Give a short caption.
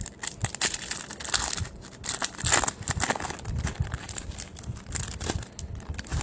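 Foil trading-card booster-pack wrapper being crinkled and torn open by hand.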